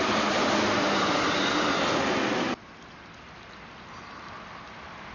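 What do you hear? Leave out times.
A JR 211 series electric multiple unit coupled to a 313 series unit passing close by.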